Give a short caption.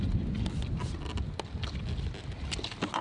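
Cordless drill running in a series of short bursts, starting and stopping with a brief rise or fall in pitch, as it drills holes through a sailboat deck.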